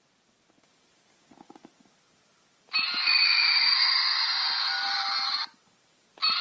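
1998 KFC Godzilla hand puppet's built-in roar sound played through its small speaker, twice: one roar of nearly three seconds, a short pause, then a second roar that keeps going. The roars are thin, with no bass, and are preceded by a few faint clicks.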